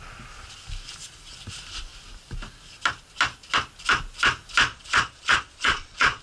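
Wooden mallet tapping the wooden blocks of a saw-sharpening jig on a threaded rod: about a dozen even taps, roughly three a second, beginning about halfway through, after some faint handling knocks.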